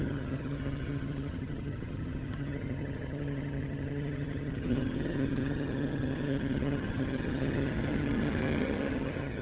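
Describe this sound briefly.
KTM 1090 Adventure R's V-twin engine running as the motorcycle rides at low speed.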